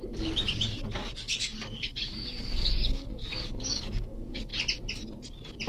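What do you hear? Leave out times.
Aviary birds calling: small finches chirping and twittering in quick high notes, over a repeated lower warbling call.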